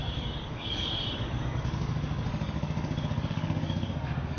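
Street traffic with a vehicle engine running close by, a steady low rumble; a short high tone sounds briefly about a second in.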